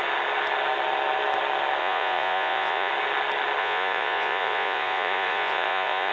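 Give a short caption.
Engine and pusher propeller of an Evolution Revo ultralight trike running steadily in cruise flight, a constant multi-tone drone.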